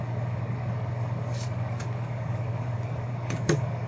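Steady low room hum with a few faint clicks, then a sharper tap near the end, as trading cards are handled on a table.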